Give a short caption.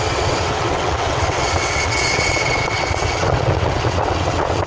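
Road and engine noise of a moving car heard from inside the cabin.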